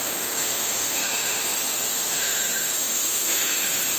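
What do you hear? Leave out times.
CNC gantry cutting torch hissing steadily as it cuts through mild steel plate, with faint thin tones coming and going over the hiss.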